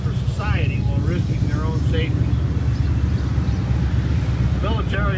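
A low, steady rumble of a motor vehicle's engine running close by, getting a little louder about half a second in, under a man's voice speaking into a microphone.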